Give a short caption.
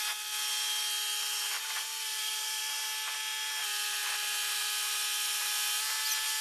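Crane hydraulics whining steadily while hoisting a scraper's heavy steel dump gate on a chain.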